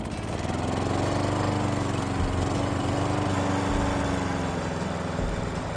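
Petrol string trimmer running and cutting grass, its small engine note rising a little and then easing back.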